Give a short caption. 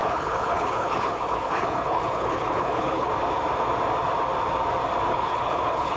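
Rotterdam metro train running at speed, heard from inside the passenger car.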